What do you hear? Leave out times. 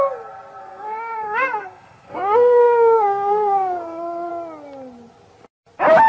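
Wolf howling: long calls that slide down in pitch, with a short rising yelp between them.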